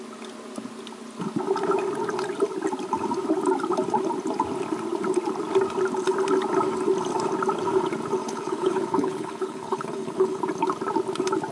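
Underwater sound picked up by a submerged camera: water sloshing with many scattered crackling clicks over a steady hum, getting louder about a second in.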